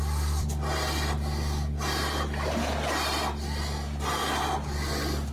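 Rapid, deep, rhythmic breathing, Wim Hof method power breaths, each breath in and out lasting about two-thirds of a second, over a steady low hum.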